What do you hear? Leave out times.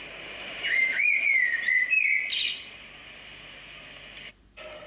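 Goeldi's monkeys calling with high, chirping whistles that slide up and down.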